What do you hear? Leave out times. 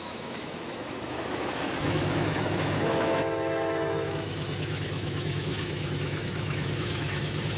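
CSX freight diesel locomotive's air horn blowing a chord of several notes in long blasts, over the rumble and clatter of rolling rail cars.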